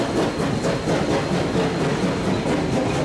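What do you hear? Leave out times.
BB18¼ class 4-6-2 steam locomotive passing under steam.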